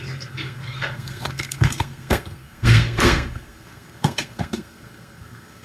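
Kitchen handling sounds as a metal spoon scoops banana from its peel next to a plastic blender cup: a few sharp clicks and knocks, with the loudest, short scraping noise about three seconds in. A low hum sounds during the first two seconds.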